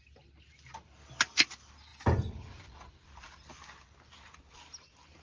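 Two sharp clicks about one and a half seconds in, then a single heavy thump with a low, fading tail, amid faint scattered movement noises around a parked pickup truck.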